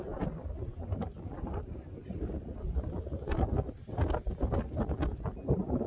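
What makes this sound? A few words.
wind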